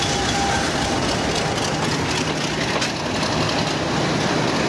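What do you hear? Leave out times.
English Electric Class 50 diesel locomotives running under power, engines and cooling-fan whine loud and steady.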